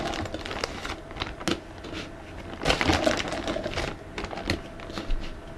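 Plastic miniature figures on round bases clicking against each other and tapping down on a table as they are taken out of a crinkly plastic bag: a string of light, irregular clicks with some bag rustle.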